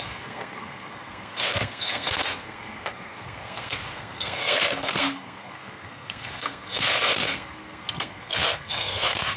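Ratchet wrench clicking in several short bursts as the oil pump's bolts are run down in the bottom of the engine block.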